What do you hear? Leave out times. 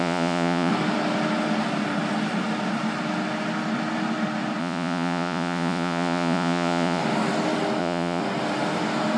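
Kubota SVL75 compact track loader's diesel engine running under load while the machine pushes into and backs out of a mulch pile, its engine note shifting up and down as it works.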